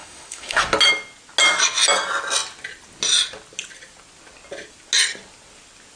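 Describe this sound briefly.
Metal spoons and forks scraping and clinking against ceramic plates of rice, in irregular bursts of short clicks and scrapes.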